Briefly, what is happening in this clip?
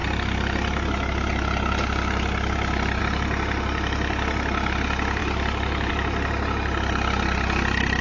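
Swaraj 855 tractor's three-cylinder diesel engine running steadily under heavy load, pulling a super seeder through wet soil in fourth low gear at about 1300–1400 rpm.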